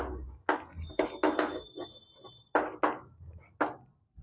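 Chalk tapping and scratching on a blackboard as words are written: a run of sharp, short knocks, about three a second, as each stroke lands.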